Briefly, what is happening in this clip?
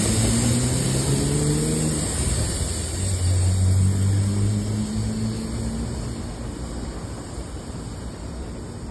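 Freight cars rolling past, a steady rumble and rattle of wheels on the rails.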